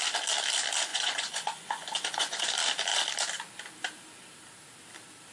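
Dense, rapid crackling and clicking of crunchy, bead-filled slime being stirred and worked, stopping about three and a half seconds in, with one more click shortly after.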